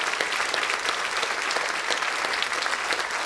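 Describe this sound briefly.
Audience giving a sustained ovation, many hands clapping at an even level.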